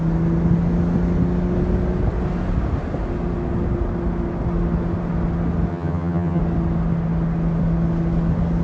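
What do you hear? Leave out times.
Porsche 911 Targa 4S's twin-turbo flat-six running at steady revs under way on track, heard from inside the cabin over road and tyre noise.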